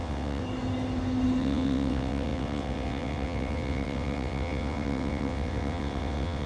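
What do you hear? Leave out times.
Running noise inside a Queensland Rail New Generation Rollingstock electric train carriage at speed.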